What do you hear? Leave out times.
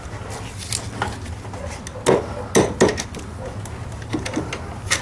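Ratchet wrench clicking in short irregular runs, with light metal clinks, as the alternator's mounting bolts are threaded in and tightened down.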